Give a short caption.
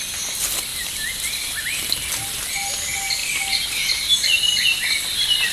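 Tropical rainforest ambience.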